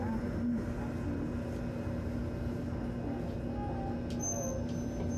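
Daegu Metro Line 3 rubber-tyred monorail car running on its elevated guideway, heard from inside the cabin: a steady low rumble with a constant hum.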